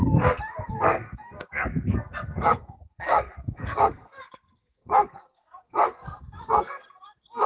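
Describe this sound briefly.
A dog barking over and over.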